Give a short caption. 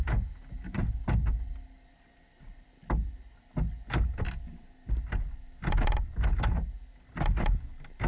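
Underwater sound inside a submerged wire-mesh fish trap.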